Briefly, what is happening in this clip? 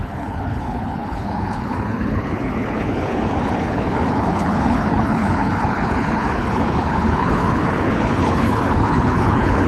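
Road traffic going by on a town street.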